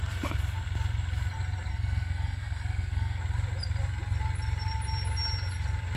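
Tractor engine running steadily at a distance, a low, even rumble.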